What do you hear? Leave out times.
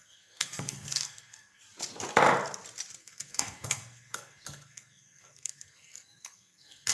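Scattered clicks, taps and rustles of hands and tools working a plastic switchboard, a bare copper wire being looped across the switches' bottom terminals with a wire stripper and screwdriver.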